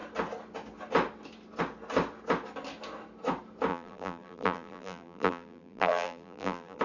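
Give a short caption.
Knife chopping green and red bell peppers: sharp knocks of the blade, irregular.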